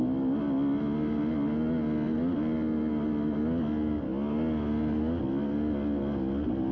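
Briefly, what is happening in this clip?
Dirt bike engine running under the rider, revving up and down over and over as it is ridden along a rough trail.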